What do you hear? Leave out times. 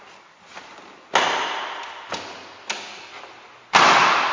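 Plastic front grille of a VW Polo 6R being pushed home by hand and snapping into its clips.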